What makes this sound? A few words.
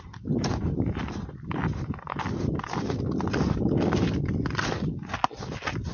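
footsteps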